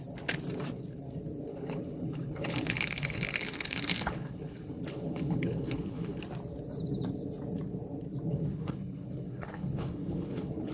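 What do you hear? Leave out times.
Insects chirring in a steady high-pitched drone.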